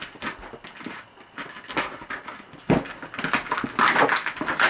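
Scissors snipping through sticky tape and ribbon on a paper-wrapped gift box, with wrapping paper crinkling, a thump about three seconds in, and denser crinkling near the end.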